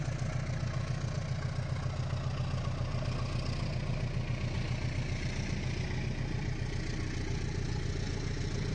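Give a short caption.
A CC201 diesel-electric locomotive (GE U18C) pulls a passenger train out of a station, its diesel engine droning steadily.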